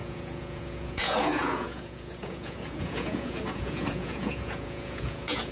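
Metal ladle stirring thick simmering blood stew in an aluminium wok, with wet scraping and slopping, over a steady low hum. The ladle knocks sharply on the pan about a second in, the loudest sound, and again near the end.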